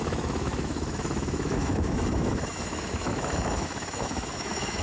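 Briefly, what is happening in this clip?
Sikorsky UH-60 Black Hawk helicopter's twin turboshaft engines and main rotor running at flight power, a dense rushing noise with a steady high turbine whine, as it lifts off and hovers low.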